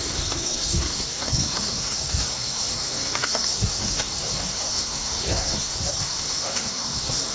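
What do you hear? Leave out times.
Civil War reenactors loading muzzle-loading rifles: scattered faint clicks and knocks of ramrods and handling. A steady high-pitched drone of summer insects runs underneath.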